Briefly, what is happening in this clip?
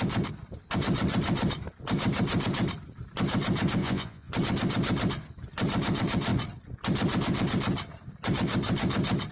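M2 Browning .50-calibre heavy machine gun firing a long string of short bursts, each of several rapid rounds.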